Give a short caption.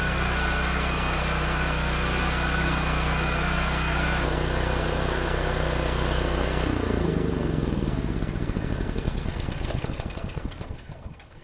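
Black Max 7000-watt portable generator's Honda engine running steadily.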